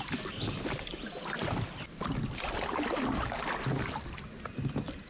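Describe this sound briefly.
Water lapping and splashing against a drifting boat's hull, with irregular small knocks and splashes.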